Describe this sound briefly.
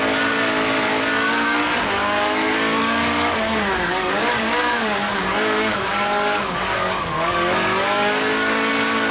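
Rear-wheel-drive Ford Escort rally car's engine, heard from inside the cabin under hard driving.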